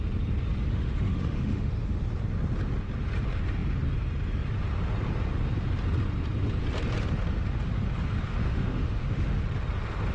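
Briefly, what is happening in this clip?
Wind buffeting and rumbling on the microphone of a moving motorcycle on a gravel road, with the bike's running and tyre noise beneath and a few sharp crackles along the way.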